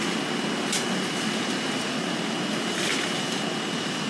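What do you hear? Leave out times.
A steady low rumbling hum with a thin, steady high tone over it, and a few scattered light clicks from small objects being handled.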